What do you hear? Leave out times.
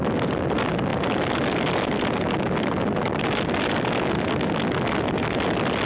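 Loud, steady wind noise rushing over the microphone of a racing bicycle's onboard camera moving at about 40 km/h.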